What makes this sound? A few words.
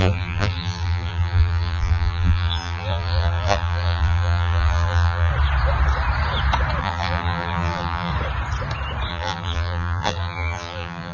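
birds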